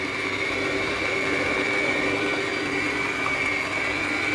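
Kenwood stand mixer running at speed, beating cheesecake batter in its stainless steel bowl: a steady motor whine with an even hum beneath it.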